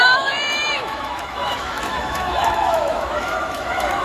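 Spectators shouting encouragement at a swim race, with a high-pitched rising yell in the first second and more shouting voices after it, over the echoing din of an indoor pool.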